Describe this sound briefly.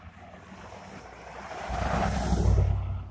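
A road vehicle driving past close by.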